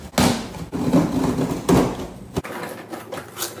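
A cardboard shipping box being opened by hand: packing tape slit and torn and the flaps pulled back, heard as several short rips and rustles.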